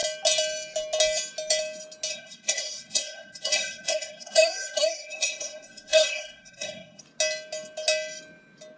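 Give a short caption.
Cowbells on grazing cattle clanking in an irregular, almost unbroken jangle of metallic strikes.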